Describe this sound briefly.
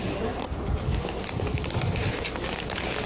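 Paper rustling and crinkling as a folded sheet of paper is handled, heard as a run of small irregular crackles.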